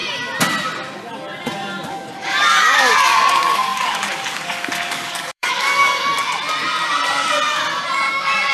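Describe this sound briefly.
A group of young girls cheering and shouting together, many high voices overlapping.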